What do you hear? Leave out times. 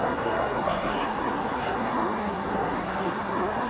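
A flock of gulls calling, many short calls scattered over a steady background wash.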